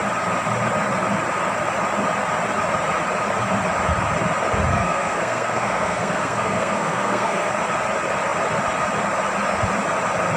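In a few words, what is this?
background noise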